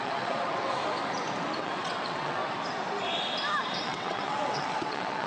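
Basketballs bouncing on a hard court amid a general hubbub of crowd voices, echoing in a large hall.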